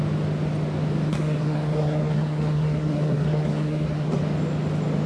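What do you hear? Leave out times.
Steady low hum over a constant hiss of background noise.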